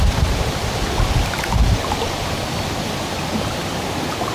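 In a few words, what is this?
wind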